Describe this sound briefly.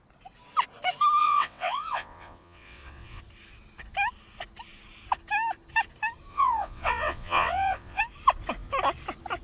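Puppies whimpering and yipping in high, wavering cries.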